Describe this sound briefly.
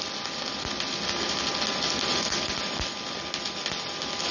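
Stick welding with a 4 mm LB-52U low-hydrogen electrode on a Multipro EG300 IGBT inverter welder set to about 137 amps.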